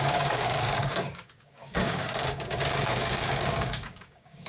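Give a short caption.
Carriage of a Brother KH-230 knitting machine pushed back and forth across the needle bed, knitting row after row.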